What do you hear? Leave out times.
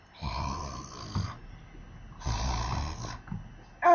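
A person making wordless vocal noises.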